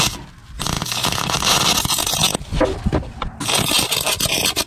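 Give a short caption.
MIG welding arc crackling in several runs, starting with a brief burst and broken by short pauses between welds.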